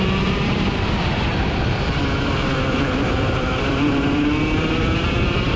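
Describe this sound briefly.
Two-stroke racing kart engine heard onboard, its pitch dropping and climbing again several times as it comes off the throttle into corners and accelerates out of them. Wind and road rush runs underneath throughout.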